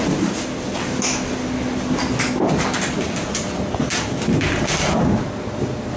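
Kittens playing and scampering on carpet: a scatter of light thumps, scuffs and knocks at irregular intervals.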